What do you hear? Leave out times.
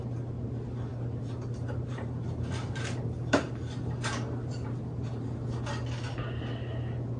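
Frame wire being threaded and pulled through the holes of a wooden beehive frame.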